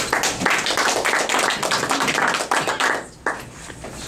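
A small audience clapping in a short round of applause that thins out about three seconds in, with one last clap after it.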